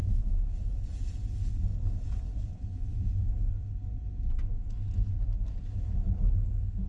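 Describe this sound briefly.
Passenger train running along the track, heard from inside the carriage: a steady low rumble of the wheels on the rails.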